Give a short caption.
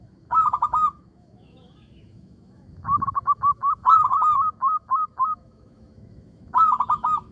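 Zebra dove (perkutut) cooing.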